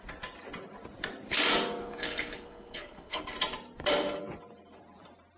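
A steel bandsaw blade is being handled onto the wheels and between the guides of a Delta 14-inch bandsaw. There are soft clicks and two metallic knocks, one about one and a half seconds in and one about four seconds in, and each rings briefly.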